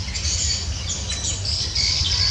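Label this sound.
bird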